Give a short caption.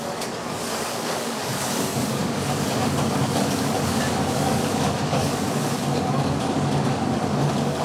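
Commercial drum potato peeler running, with potatoes tumbling and rumbling against its spinning base as the peel is scrubbed off.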